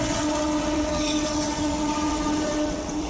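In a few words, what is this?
train horn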